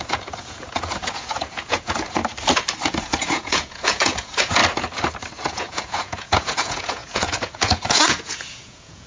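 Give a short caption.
Hands handling VHS tapes: a plastic cassette and its cardboard sleeve rubbing, sliding and knocking, with scratchy rustles and clicks.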